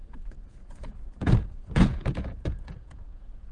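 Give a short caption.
Plastic clips of a Tesla Model Y's cowl (cabin air intake) cover snapping loose as the cover is pulled up by hand: a few light clicks.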